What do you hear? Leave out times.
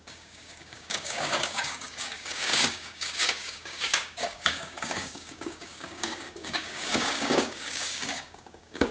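Cardboard box and plastic packaging rustling and crinkling as a Krups egg cooker is unboxed by hand, with scattered sharp knocks as the box and appliance are set down on the countertop.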